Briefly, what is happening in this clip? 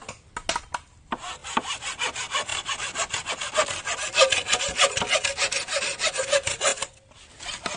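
Hand saw cutting through green bamboo with fast back-and-forth strokes, in four bouts broken by short pauses.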